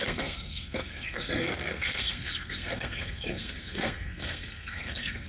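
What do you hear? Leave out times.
A group of ducklings peeping: many short, high peeps repeating and overlapping, with light rustling in dry grass.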